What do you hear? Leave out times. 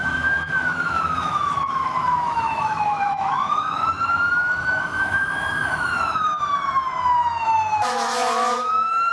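Fire engine sirens passing.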